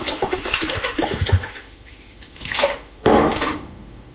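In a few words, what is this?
liquid pouring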